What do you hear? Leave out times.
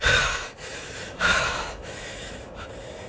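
A person sighing and breathing out heavily, faint.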